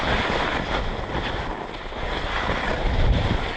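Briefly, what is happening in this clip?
Wind rushing over an action camera's microphone as a skier descends fast, with skis swishing through deep powder snow.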